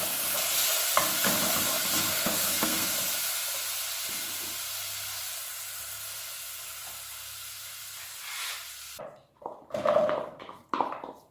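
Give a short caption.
Garlic paste sizzling in hot oil in a nonstick pot while it is stirred with a wooden spoon, the sizzle slowly dying down.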